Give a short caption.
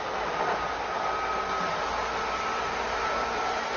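Meitetsu Inuyama Line express train running, heard from inside the passenger car: steady rumble and rail noise, with a whine that slowly rises in pitch.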